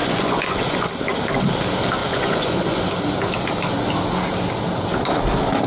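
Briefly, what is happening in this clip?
Spinach pakoras (gram-flour batter fritters) deep-frying in hot oil, with a steady sizzle. Short clicks and scrapes come from a metal slotted spoon against the pan as the fritters are turned and lifted out.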